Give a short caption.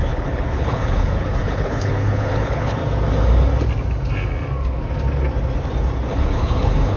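International truck's engine running under load as the truck drives slowly, heard from inside the cab: a deep steady rumble whose engine speed rises and falls a few times.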